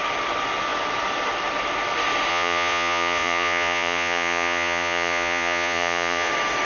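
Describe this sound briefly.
Hair dryer with a diffuser attachment running steadily.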